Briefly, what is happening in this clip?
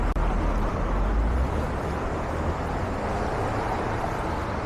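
City street traffic noise, a steady wash of passing vehicles.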